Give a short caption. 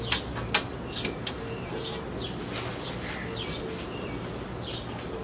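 Hand tools at work on a car's rear brake caliper: scattered light clicks and clinks of a socket being fitted to the caliper bolts.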